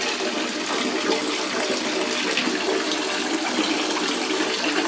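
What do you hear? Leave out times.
Water from a spring fountain's two metal pipe spouts running in thin streams and splashing steadily into the basin.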